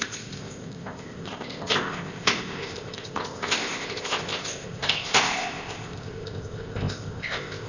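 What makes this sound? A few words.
keys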